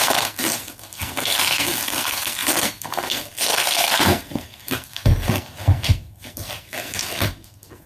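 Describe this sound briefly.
Packing material crinkling and crumpling as it is handled, in irregular bursts.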